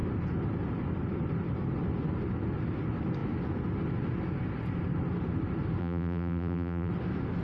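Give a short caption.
Steady low rumble of road and engine noise inside the cabin of a car driving along a highway.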